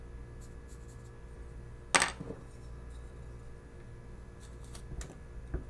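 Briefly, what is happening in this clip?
Carving knife slicing into a basswood block by hand: irregular short cuts and snaps as chips split off.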